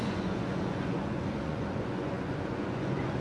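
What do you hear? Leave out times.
Car driving through city traffic, heard from inside the cabin.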